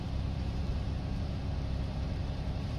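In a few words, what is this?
truck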